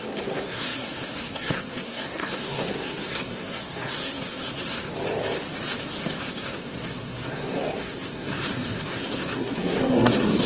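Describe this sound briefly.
Close-up sounds of crocheting picked up by a clip-on microphone: yarn and a crochet hook rustling and scratching.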